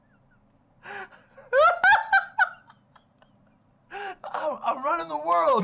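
A woman's wordless laughing and gasping. It comes in three bursts, the second high and wavering. The last is a long, wobbling strained cry that falls in pitch near the end.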